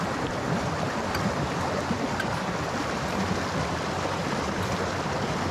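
Shallow mountain creek rushing and splashing over rocks right beside the microphone, a steady, even rush of white water.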